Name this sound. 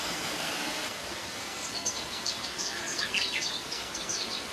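waterfall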